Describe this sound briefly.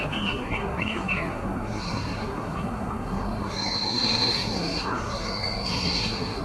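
Several birds calling over a steady background hum.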